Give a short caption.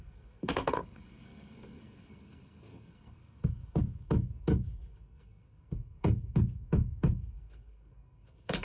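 A small mallet tapping a vinyl click-lock floor plank along its joint to seat it and lock it into the neighbouring plank. The taps come in three quick runs of about four.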